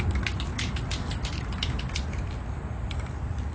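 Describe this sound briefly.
Aerosol spray paint can spraying in long hissing bursts that stop and start again several times.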